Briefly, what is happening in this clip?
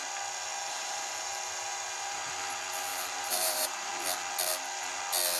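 Electric chainsaw chain sharpener's grinding wheel running with a steady motor whine, broken by four groups of short, harsh grinding bursts as the wheel is lowered onto the chain's rakers (depth gauges) to grind them down below the cutters.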